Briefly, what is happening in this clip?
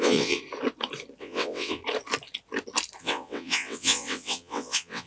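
Close-miked chewing and biting of butter-garlic shrimp and sweet corn eaten by hand, with many small, irregular wet clicks.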